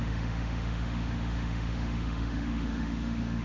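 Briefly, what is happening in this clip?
McLaren P1's twin-turbo V8 running in slow traffic, mostly steady near idle.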